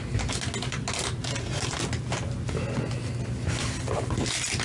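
Foil trading-card pack wrappers crinkling and rustling as gloved hands handle them, in scattered short rustles that get louder near the end.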